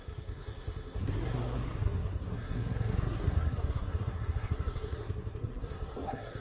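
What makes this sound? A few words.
scooter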